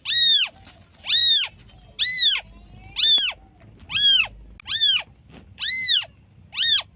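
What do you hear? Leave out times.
Newborn kitten calling for its mother.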